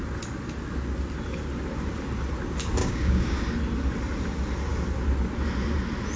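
Scissors snipping the crochet yarn end: a few short faint clicks, the sharpest about three seconds in, over a low steady rumble.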